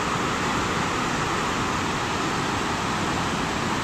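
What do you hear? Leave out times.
Dassam Falls and the rapids below it in strong flow.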